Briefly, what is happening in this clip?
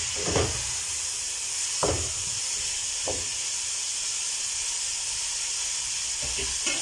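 Diced capsicum, carrots and peas sizzling in a hot pot while a spoon stirs them, with an even frying hiss and scattered light knocks and scrapes of the spoon on the pot.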